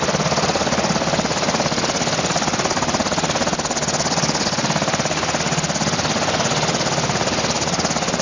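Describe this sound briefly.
VH-60 Night Hawk (Sikorsky Black Hawk) helicopter sitting on the pad with its rotor turning. The rotor rush and high turbine whine of its twin turboshaft engines slowly wind down.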